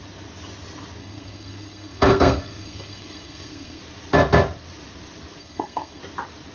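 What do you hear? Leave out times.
Spice paste being scraped from a container into a cooking pot.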